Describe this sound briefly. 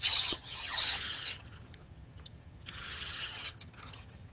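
Cardstock being handled on a craft mat.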